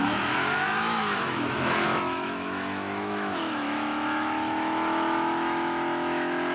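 A small-block V8 pickup truck and a Ford Mustang launching side by side in a drag race. Their engines rev hard, with the pitch climbing and dropping back at gear changes about one and a half and three and a half seconds in, then holding a steady, slowly rising drone as the cars pull away down the strip.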